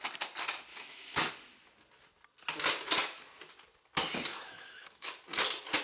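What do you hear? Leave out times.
Nerf blaster firing foam darts.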